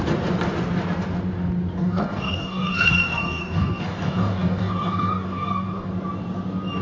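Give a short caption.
Cat excavator tearing apart an airliner's metal fuselage: the engine drones steadily under several bouts of crunching, tearing metal.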